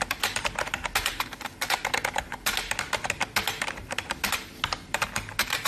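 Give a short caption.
Typing on a computer keyboard: a fast, irregular stream of key clicks.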